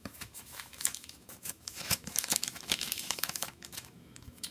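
Plastic sleeves on stiff cardboard shikishi art boards crinkling as the boards are handled and swapped: a run of crackles, densest in the middle, thinning to a few last clicks near the end.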